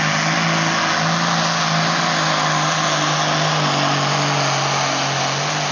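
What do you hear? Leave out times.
Light Pro Stock John Deere pulling tractor's turbocharged diesel engine at full throttle, dragging a weight-transfer sled. A low engine note sits under a loud exhaust and turbo roar.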